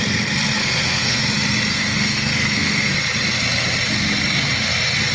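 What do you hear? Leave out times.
Heavy diesel construction machinery, a slipform concrete paver and an excavator, running steadily.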